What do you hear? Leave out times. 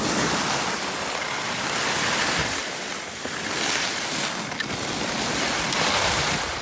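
Skis scraping and hissing over hard-packed snow, swelling and easing with each turn, with wind buffeting the microphone.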